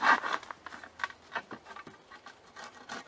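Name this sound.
hand saw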